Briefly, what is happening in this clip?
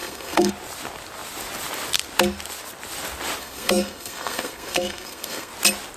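Axe chopping branch stubs off a felled log.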